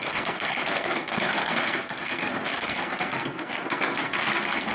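Paper liner of a cardboard grocery box rustling and crackling irregularly as it is folded by hand around glass jars.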